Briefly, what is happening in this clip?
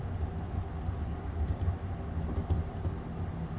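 Interior running noise of an AREX airport railway electric commuter train at speed: a steady low rumble from the wheels on the track.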